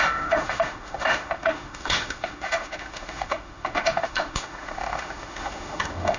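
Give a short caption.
Clicks and knocks of a film reel being fitted onto a motorised film rewind bench.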